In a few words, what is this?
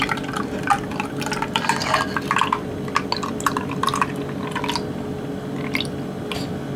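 pouring liquid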